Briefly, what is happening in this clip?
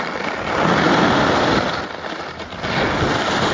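Skis carving turns on a groomed piste.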